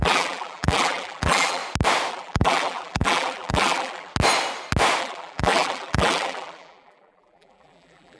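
Taurus PT111 Millennium G2 9mm pistol firing eleven shots in steady rapid succession, about two a second, each shot followed by a short ringing echo. The shots stop about six and a half seconds in. The pistol cycles the steel-cased ammunition without a malfunction.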